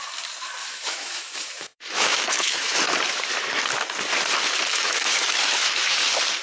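Footsteps crunching on dry leaf litter and branches and leaves brushing against the phone as someone pushes fast through forest undergrowth. The sound cuts out for a moment about two seconds in, and after that the rustling and crackling are louder.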